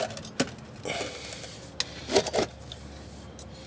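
A few light knocks and scrapes as the motor half of a Pentair/Sta-Rite Dura-Glas pool pump is slid into its pump housing, with a faint hum underneath.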